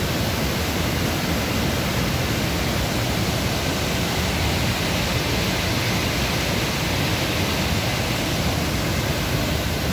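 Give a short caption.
River water rushing, heard as a steady, even rush with no breaks.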